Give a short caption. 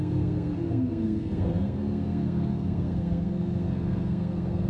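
DB Class 612 RegioSwinger diesel railcar under way, heard from inside the passenger cabin: a steady diesel engine drone over the rumble of the running train.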